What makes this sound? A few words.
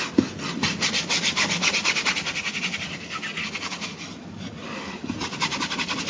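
paintbrush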